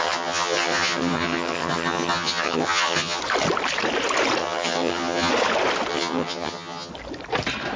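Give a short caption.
Water splashing and sloshing in irregular bursts as a person wades through a shallow river.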